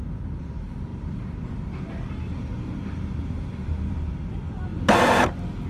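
Epson L3110 inkjet printer running its head-cleaning cycle, a low steady mechanical hum. About four and a half seconds in, a short, loud burst of noise cuts through for under half a second.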